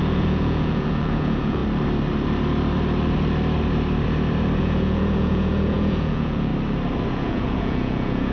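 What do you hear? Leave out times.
ATV engine running steadily under way.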